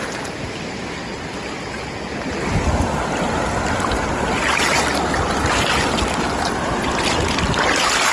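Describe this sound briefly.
River water running, with wind buffeting the microphone.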